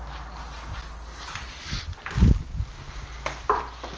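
Handling noise of a router and vacuum hose on a workbench: a few light knocks and one dull thump about halfway through, over a steady low hum.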